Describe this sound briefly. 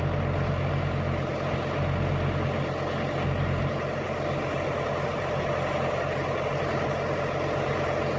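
Carrier Transicold reefer unit running steadily through the warm-up (heating) test of its automatic pretrip: the diesel engine's low drone with a steady higher hum over it.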